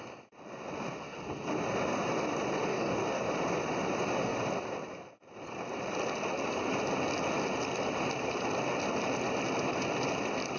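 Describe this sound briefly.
Outboard motor of a small aluminum boat running steadily while the hull pushes through thin, broken lake ice, with water rushing past.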